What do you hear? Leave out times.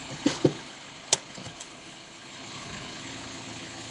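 Volkswagen Golf engine started from inside the cabin.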